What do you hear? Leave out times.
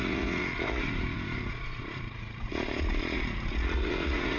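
Pit bike engine revving up and down as the rider accelerates, shifts and backs off along a dirt track, with rattling and wind on the onboard microphone.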